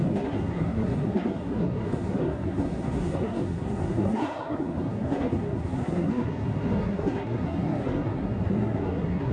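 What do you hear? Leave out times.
KiHa 220 diesel railcar running steadily, heard from inside: engine drone and the clickety-clack of the wheels over the rail joints.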